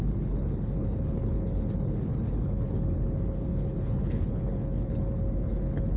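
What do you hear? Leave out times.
Cabin noise of an IndiGo Airbus A320-family jet climbing after takeoff: its turbofan engines running as a loud, steady low rumble with a steady hum on top, heard from inside the cabin.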